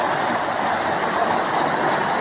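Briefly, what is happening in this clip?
Water rushing out through the opened sluices in a canal lock's gates and churning in the channel below.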